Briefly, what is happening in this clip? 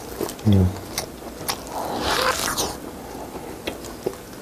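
Close-miked biting and chewing of braised pork trotter (jokbal), tearing meat off a whole front leg, with many small wet smacks and clicks.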